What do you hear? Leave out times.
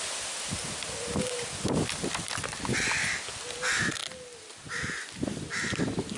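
A German Shepherd chewing a raw, semi-frozen ostrich neck.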